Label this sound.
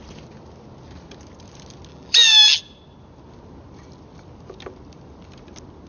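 bird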